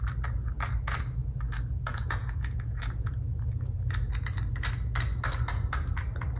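Light, irregular plastic clicks and taps, several a second, from fingers and long fingernails working a small plastic ASMR fidget die.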